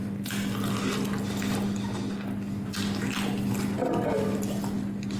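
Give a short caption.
Close-miked chewing of a Flamin' Hot Cheetos-crusted burger: repeated wet mouth smacks, clicks and soft crunches over a steady low hum.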